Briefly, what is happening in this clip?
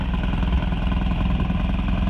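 Off-road race truck's engine idling steadily.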